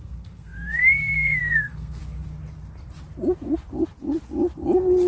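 A person whistling one long note that rises and then falls, about a second in, then, from a little past halfway, a run of about six short low calls ending in a longer held one.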